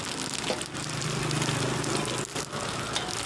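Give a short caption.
Hot oil sizzling and crackling steadily as egg batter fries in a multi-cup metal pan, with scattered sharp crackles.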